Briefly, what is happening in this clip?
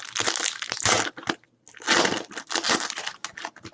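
Foil wrappers of Panini Prizm basketball card packs being torn open and crinkled by hand, in irregular bursts of crackling with short pauses between packs.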